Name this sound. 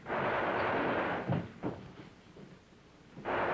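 explosion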